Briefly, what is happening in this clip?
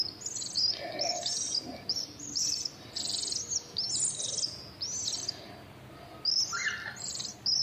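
Nestling birds giving high, thin begging cheeps in quick, repeated bursts as they are hand-fed from a syringe.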